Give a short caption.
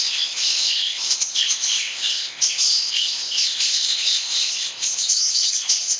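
A flock of caged budgerigars chattering: a dense, steady mix of warbles, chirps and squawks.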